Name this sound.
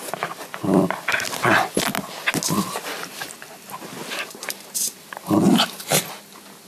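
dog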